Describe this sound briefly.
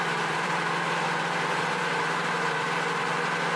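Porsche 718 Boxster S turbocharged flat-four with an Armytrix valvetronic exhaust, running on a chassis dyno.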